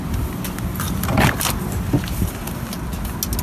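A 2000 Toyota 4Runner's rear door being opened by its outside handle: one sharp clunk about a second in as the latch releases, then a few lighter clicks as the door swings open.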